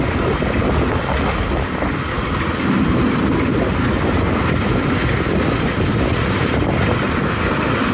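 Zoomlion FH100E rice combine harvester running steadily as it cuts and threshes rice.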